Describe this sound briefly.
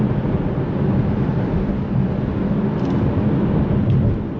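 Tyre and road noise heard inside the cabin of a Seres 3 electric SUV driving on city streets: a steady rush with a low hum and no engine note.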